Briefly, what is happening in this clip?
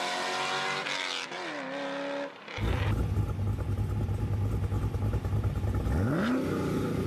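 Chevy SS 6.2-litre V8 exhaust note: the engine accelerates in several pulls, its pitch climbing and dropping back at each gear change.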